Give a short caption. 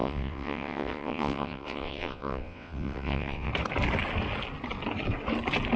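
Mountain bike descending rocky singletrack: tyres running over loose stones and rock, with frequent sharp knocks and rattles from the bike over the rough trail.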